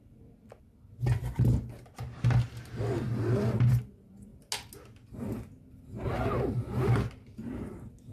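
Handling noise from reassembling an opened amplifier: knocks and rustling of the circuit board and wiring in the metal chassis, with a sharp click a little past halfway.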